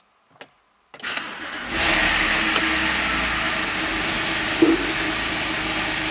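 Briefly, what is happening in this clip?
A few light clicks of the key and dash.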